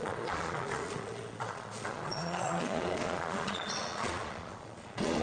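Table tennis balls clicking off bats and tables in quick, irregular taps, with rallies from several tables overlapping, under background voices. A sudden louder sound breaks in near the end.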